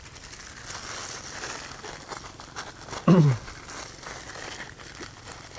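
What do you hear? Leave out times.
Thin plastic bag crinkling and rustling as gloved hands handle it.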